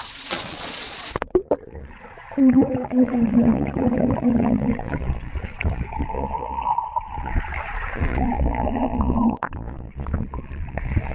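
Water splashing and spraying, then from about a second and a half in the sound goes muffled and dull as it is heard underwater in a swimming pool: water sloshing and bubbling, with low drawn-out humming tones now and then.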